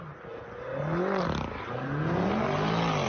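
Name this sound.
car horn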